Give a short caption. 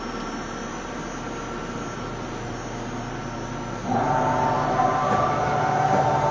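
Okuma & Howa Millac 561VA CNC vertical machining center running its program with a steady hum.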